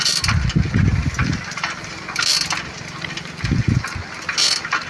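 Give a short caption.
Bicycle being ridden, heard close from its handlebar: irregular low rumbles and thumps.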